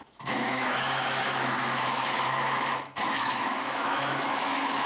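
Philips hand blender running in a plastic beaker of liquid, a steady motor hum with a churning wash over it. It stops briefly about three seconds in and starts again.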